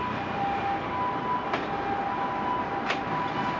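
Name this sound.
siren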